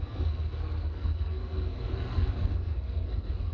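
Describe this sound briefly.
Toyota HJ61 Land Cruiser's turbo-diesel running steadily on the road, a constant low drone.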